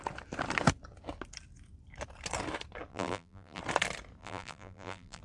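Close-up crunchy chewing of Beaver Nuggets, a sweet puffed corn snack like Cracker Jack, eaten with the mouth closed: a run of short, irregular crunches, the sharpest about a second in.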